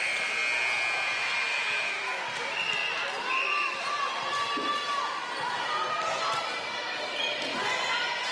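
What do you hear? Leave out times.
Volleyball being struck and bouncing off the hardwood court amid players' and spectators' voices, with short squeaks and sharp hits echoing in a large gym.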